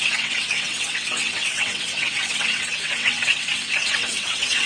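Hot cooking oil sizzling in a frying pan, a steady crackling hiss, with a faint steady hum beneath.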